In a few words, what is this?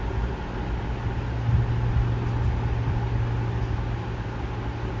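pen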